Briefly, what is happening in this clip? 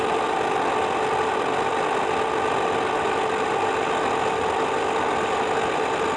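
RC model boat's DC 775 electric drive motor running under way with a steady whine, heard from on board.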